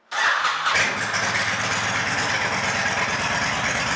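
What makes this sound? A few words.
motorcycle engine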